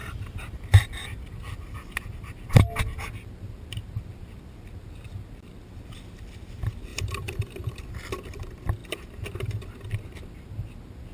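A black Labrador nosing at a camera close to the ground: sharp knocks on the camera, the loudest about two and a half seconds in, then light clicking and the rattle of its metal chain collar and tag.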